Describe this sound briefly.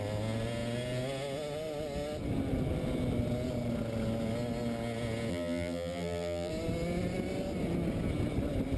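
Unrestricted 125cc Rotax two-stroke kart engine heard onboard at racing speed, its pitch climbing as it revs out and falling away into the corners, over and over through the lap.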